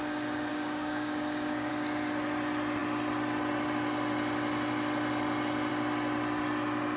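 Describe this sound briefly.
Steady electrical hum and fan whir from a powered Haas CNC control cabinet.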